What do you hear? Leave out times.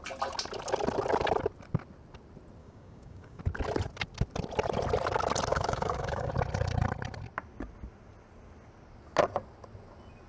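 Hydraulic oil pouring from a plastic jug into an excavator's open hydraulic tank, in two spells.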